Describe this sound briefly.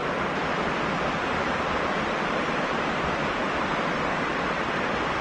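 Illinois River water flowing past, an even, unbroken rushing hiss with no separate events.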